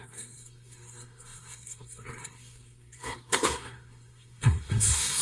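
A few light knocks as a plastic cup is handled, then about a second of water hissing from a tap into the cup, which cuts off suddenly near the end.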